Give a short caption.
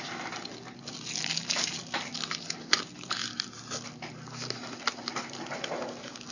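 Plastic shrink-wrap crinkling and tearing as it is peeled off a box, with irregular crackles and snaps and louder bursts of crinkling.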